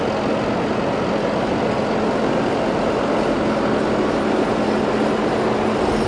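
Fendt tractor's diesel engine running steadily close by, an even drone with a low hum that does not change.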